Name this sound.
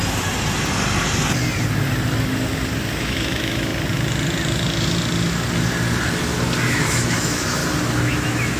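engine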